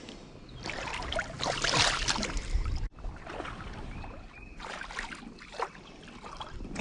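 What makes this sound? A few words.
water splashing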